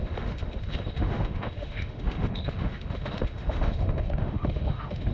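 Hoofbeats of ridden horses moving at pace along a grass and dirt field track, a quick run of irregular thuds over a steady low rumble on the microphone.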